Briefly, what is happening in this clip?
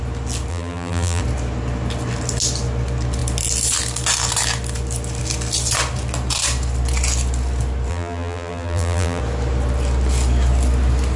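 Thin plastic protective film being peeled and crinkled off a plastic earbud charging case, in scattered short crackling, tearing bursts.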